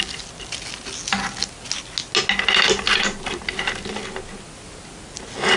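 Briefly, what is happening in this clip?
Tarp guy lines with plastic cord locks being handled: clustered clicks and rattles of the cord locks with the cord rubbing, in a few short bursts.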